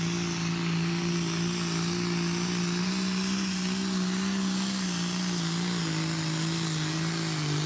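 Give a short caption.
A pulling tractor's engine running hard at steady high revs under load against the sled, its pitch wavering only slightly.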